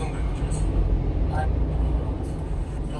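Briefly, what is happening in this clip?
A small truck's engine idling steadily, heard from inside the cab while the truck sits in stopped traffic, with faint broadcast voices over it.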